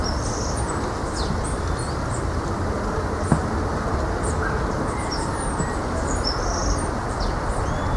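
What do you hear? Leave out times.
Tropical outdoor ambience: a steady breeze rustling through the palms with a low rumble of wind on the microphone, and birds giving short high chirps many times over.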